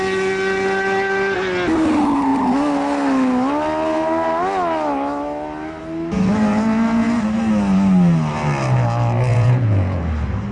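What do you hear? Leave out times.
Competition cars driven hard on a tarmac circuit, one after another. Each engine revs up and drops back through the gears and corners, with tyre squeal. First a single-seat buggy pulling away.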